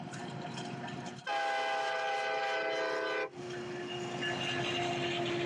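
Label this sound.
train horn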